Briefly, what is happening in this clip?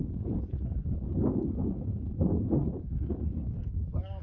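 Wind buffeting the microphone, heavy and gusty in the low end, with indistinct voices of people talking.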